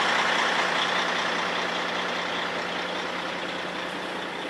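Semi-trailer truck's diesel engine idling steadily, growing gradually fainter.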